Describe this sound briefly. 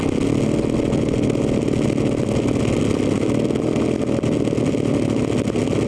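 Engines of a large radio-controlled scale B-26 Marauder running steadily while it taxis, heard close to the engine nacelle from a wing-mounted camera.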